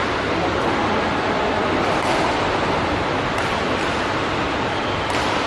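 Steady hiss of an indoor sports hall's room tone, with a few faint sharp clicks, the clearest about two seconds in.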